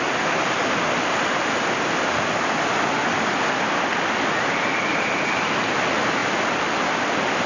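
Whitewater river rapids rushing, a loud, steady wash of water.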